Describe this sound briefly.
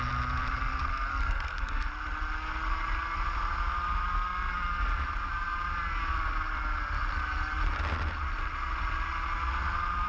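Racing kart engine heard onboard at full race pace, its pitch rising along the straights and falling back several times for corners.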